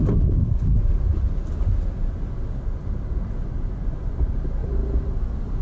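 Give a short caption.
Wind buffeting the microphone as a steady low rumble.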